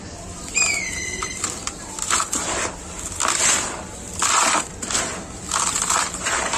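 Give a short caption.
Dry, gritty soil with small pebbles being squeezed and crumbled by gloved hands and spilling back into a tub, in repeated gritty rustling bursts.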